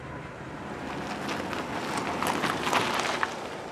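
Seat Toledo 1.8 20-valve driving on the road: a steady wash of engine and tyre noise that swells gently to about two and a half seconds in, then eases off, with some wind noise mixed in.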